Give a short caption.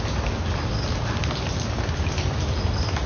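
Light rain pattering on leaves and wet ground, with scattered drop ticks, over a low steady rumble.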